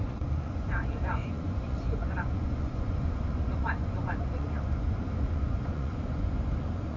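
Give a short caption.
Steady low rumble of a bus's engine and tyres heard from inside the cabin as it drives, with faint voices of people talking in the background.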